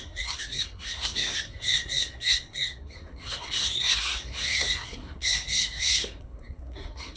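Red lory giving harsh squawks in quick runs, with a brief lull about six and a half seconds in, while it is held and playfully squeezed in a hand.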